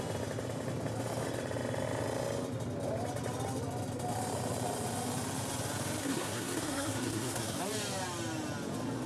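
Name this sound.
motorcycle engine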